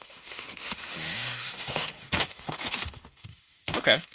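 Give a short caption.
Thin clear plastic bag crinkling and rustling in the hand as it is handled, with a few sharper crackles.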